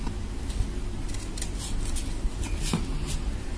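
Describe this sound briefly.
Scissors snipping through folded craft paper: scattered short, irregular snips.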